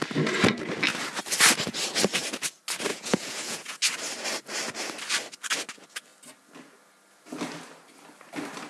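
Irregular rustling and scraping of paper sheets with scattered knocks as the camera is handled and set down. It is busiest in the first three seconds and quieter after about six.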